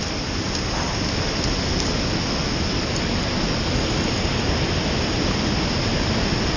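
Steady rush of river water pouring over a low dam and through the whitewater below it, with wind rumbling on the microphone.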